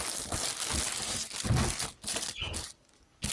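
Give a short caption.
A cardboard shipping box being opened by hand: packing tape tearing, cardboard flaps scraping and knocking, with irregular rustles and thumps.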